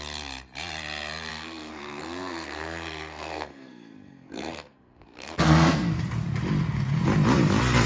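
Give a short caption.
Dirt bike engines revving hard, the pitch rising and falling again and again as the throttle is worked.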